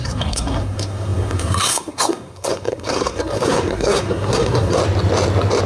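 Crunching bites and chewing of crispy deep-fried pork skin (chicharrón). A loud crunch comes about one and a half seconds in, followed by steady crunchy chewing at about two to three crunches a second.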